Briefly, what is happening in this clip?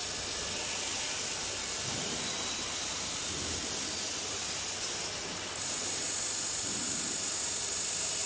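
A 5-ton hydraulic decoiler running under test: a steady machine hum and hiss.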